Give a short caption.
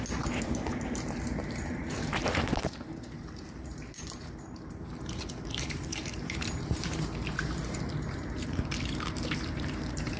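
Long-haired dachshund chewing raw broccoli: scattered crunches and sharp clicks of teeth on the stalk.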